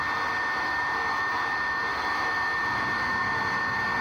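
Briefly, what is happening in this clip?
Handheld hair dryer running steadily on a wet cat's thick fur.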